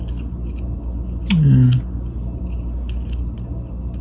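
Steel pick tip tapping and scraping inside the empty steel head of a vintage Williams NM-51 quarter-inch ratchet, a scatter of small light metallic clicks over a steady low hum. About one and a half seconds in, a man's voice makes one short sound.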